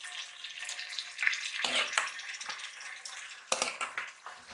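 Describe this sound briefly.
Raw chicken pieces sizzling in hot oil and masala in a metal pot as they are stirred, a spoon scraping and knocking against the pot's sides.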